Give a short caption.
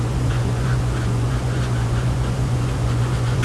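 Paintbrush dabbing and stroking wet watercolour on paper, faint soft scratches over a steady low hum.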